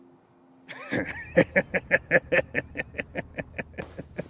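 A man laughing, starting about half a second in with a fast run of short 'ha' beats, about five a second, that slow down and grow quieter.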